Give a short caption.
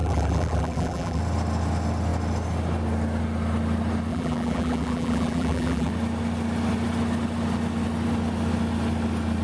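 International tractor engine running steadily while towing a loaded firewood wagon, heard from the operator's seat.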